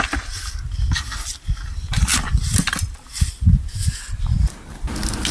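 Knife cutting through a watermelon and fruit being handled: faint, irregular crunches and knocks.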